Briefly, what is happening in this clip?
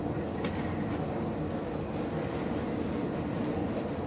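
Trieste–Opicina tram running along its track, heard from inside the car: a steady low rumble with a constant hum and a few sharp clicks from the wheels and track.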